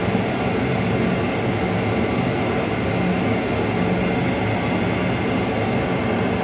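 Steady flight-deck background noise of a Boeing 737NG full flight simulator in level flight: an even hum and rush with a few steady low tones, and a faint high hiss added near the end.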